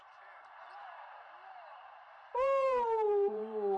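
A basketball game broadcast playing through a phone speaker, thin and tinny: arena crowd noise and faint commentary. About two and a half seconds in, a loud, long, falling "ooh" from a young man reacting to a shot cuts in over it.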